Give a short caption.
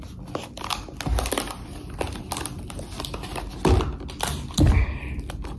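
Paper crinkling and rustling as a paper nose cone is pressed and taped onto a cardboard tube.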